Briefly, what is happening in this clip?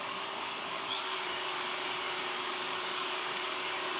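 Makita compact router starting up and running at a steady high whine while routing a splint slot into a Gibson Les Paul's mahogany neck.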